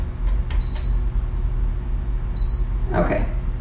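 Computerized sewing machine giving two short high beeps about a second and a half apart as its controls are pressed, with a few faint clicks, over a low steady hum; the machine is not yet stitching.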